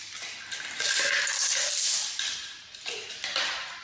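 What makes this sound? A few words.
seeds in dish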